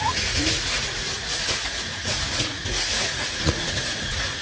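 Young macaques moving about in thin branches: faint rustling, a short rising squeak just after the start, and two sharp clicks in the last second and a half.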